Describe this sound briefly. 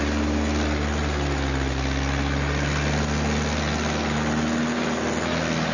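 Mahindra Arjun 605 tractor's diesel engine running hard, pulling two heavily loaded sugarcane trolleys.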